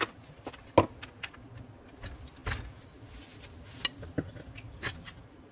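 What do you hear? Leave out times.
Irregular light clicks and taps of small metal pendant pieces being pushed into place by hand on aluminium foil in a pan.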